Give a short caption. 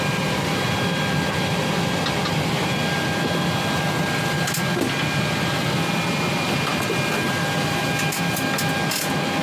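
Steady flight-deck noise of a Boeing 737-800 with its engines shut down.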